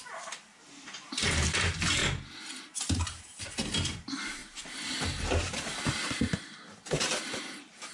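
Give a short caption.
White plastic model-kit sprues clattering and rattling as they are handled and set down on a workbench: irregular light knocks and rustles, with a few sharper taps.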